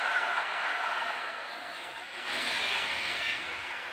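Passenger coaches of a PKP Intercity train rolling past on the rails, with a faint whine sliding down in pitch; a brief brighter rush about two and a half seconds in as the last coach passes, then the noise fades away.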